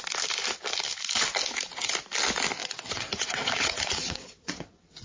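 Foil wrapper of a Pokémon trading card booster pack crinkling and tearing as it is opened and the stack of cards is pulled out, a run of irregular crackling rustles that dies away about a second before the end.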